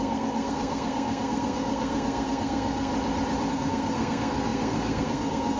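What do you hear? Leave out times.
A motor running with a steady, unchanging hum.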